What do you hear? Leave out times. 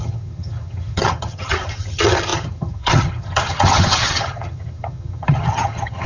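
Melgeek Pixel mechanical keyboard with tactile, non-clicky Pixel T switches: scattered, irregular key clacks and knocks as it is handled and its keys are pressed, with some soft rustling between them.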